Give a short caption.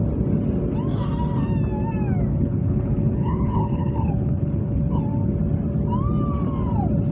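Turboprop engine and propeller noise heard inside the cabin while taxiing.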